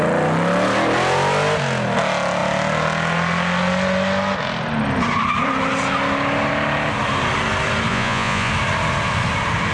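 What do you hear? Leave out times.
Several muscle cars do burnouts in turn. Their engines rev hard, rising and falling in pitch again and again, over the screech of spinning rear tires, and the sound changes abruptly a couple of times as it passes from one car to the next.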